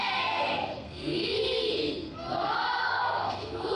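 A group of children shouting together in long cries, each rising and then falling in pitch, repeated about three times with a short gap between.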